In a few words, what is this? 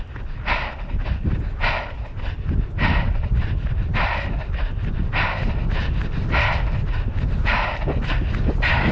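breathing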